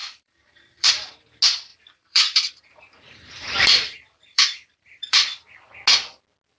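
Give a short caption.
Hand hammer striking red-hot steel on a steel anvil block while a chopper blade is forged.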